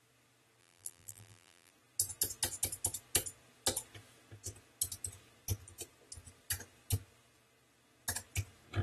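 Computer keyboard typing: a run of quick key clicks as text is deleted and an IP address is typed, starting about a second in, with a short pause near the end.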